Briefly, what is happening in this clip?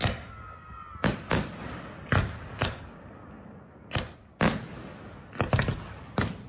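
Aerial firework shells from a Senatore Fireworks display bursting in an irregular run of about two dozen sharp bangs, several in quick pairs, each trailing off in a rolling echo.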